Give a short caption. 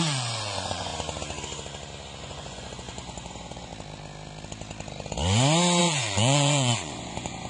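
Husqvarna 372XP two-stroke chainsaw at full throttle finishing a cut through a log.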